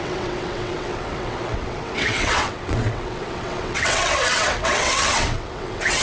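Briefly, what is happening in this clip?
Corded electric drill with a four-inch hole saw cutting through a door.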